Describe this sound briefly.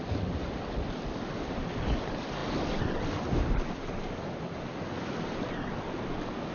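Whitewater rapids rushing and splashing around a kayak, close up from a camera on board, with waves breaking over the bow.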